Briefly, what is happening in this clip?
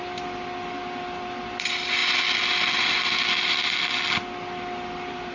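A steady background hum runs throughout.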